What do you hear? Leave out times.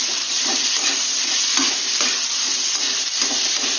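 Sliced onions sizzling steadily as they fry in hot olive oil in a kadai (Indian wok), with a steel spatula scraping and clinking against the pan as they are stirred. The onions are at the first stage of frying, being taken to light brown.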